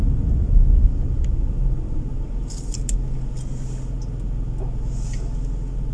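Car's road rumble heard inside the cabin, dying away as the car slows to a stop, then a steady low engine idle hum. A few faint clicks.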